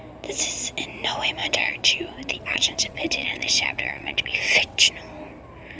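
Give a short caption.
A person whispering in phrases with short pauses.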